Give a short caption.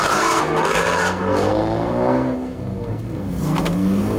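Car engines at full throttle in a street race.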